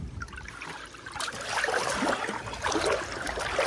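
Pool water splashing and sloshing close by, growing busier and louder from about one and a half seconds in, as a Vizsla puppy is put into the pool and paddles.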